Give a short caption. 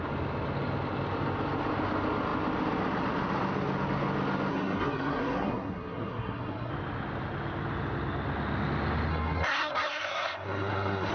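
Classic DAF and Scania trucks driving past one after another, their diesel engines running through loud exhausts and growing louder as they come closer.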